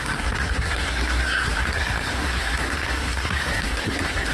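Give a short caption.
Steady rain falling on lake water, a dense patter of small drop ticks. A few brief, faint calls sound over it.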